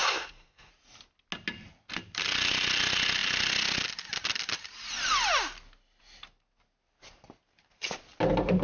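Impact wrench spinning already-loosened lug nuts off the wheel studs, in three short trigger pulls. Each of the first two ends in a falling whine as the motor winds down, and there are a couple of sharp clicks between them.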